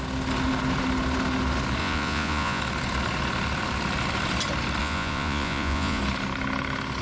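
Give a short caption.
Small Brookville industrial locomotive's engine running steadily, with a steady low drone held through the first two-thirds.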